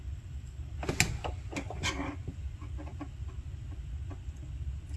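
A few light clicks and taps from handling the soldering iron and solder wire at a wire splice in a helping-hands stand, clustered about one to two and a half seconds in, with fainter ticks after, over a faint low hum.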